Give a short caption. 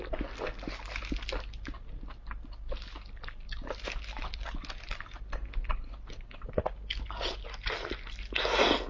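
Close-miked wet mouth sounds of eating oily braised lamb intestines: biting, chewing and juicy smacks and squelches in a dense, irregular run.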